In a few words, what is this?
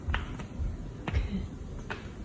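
clicks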